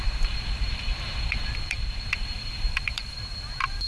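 Wind buffeting the microphone and road rumble on a mountain-bike ride, with a steady thin high tone. Several sharp clicks and rattles from the bike come between about the middle and near the end.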